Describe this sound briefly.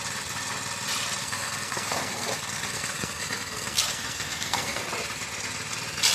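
Stone-masonry site sound.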